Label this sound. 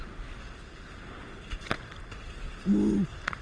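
human voice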